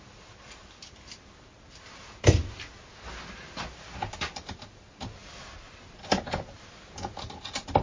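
Hands handling a small wrench and the metal suspension parts of a 1/10 RC car: scattered clicks and knocks, the loudest a sharp knock a little under two and a half seconds in, with another clear knock near the end.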